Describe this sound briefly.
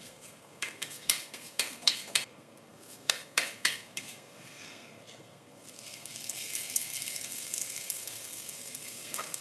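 Oiled hands patting and slapping a ball of soft arepa dough: a run of quick light smacks.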